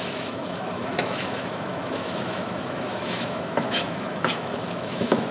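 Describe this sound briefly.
Kitchen knife cutting butternut squash on a wooden cutting board.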